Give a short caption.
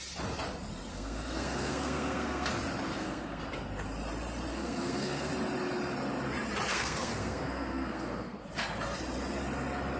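Front-loader garbage truck's diesel engine running as it pulls up to the dumpsters.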